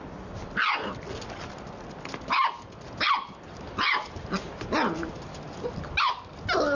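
Puppy barking: about six short, high, sharp barks, each dropping quickly in pitch, then a longer, lower call near the end.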